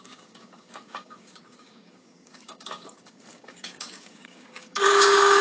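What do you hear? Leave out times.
Scattered light clicks and knocks as the wood blank is handled and fitted on the lathe.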